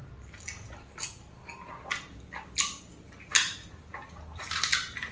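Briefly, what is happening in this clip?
Close-up eating sounds: chewing and lip smacks.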